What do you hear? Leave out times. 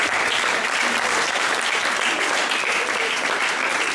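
Audience applauding.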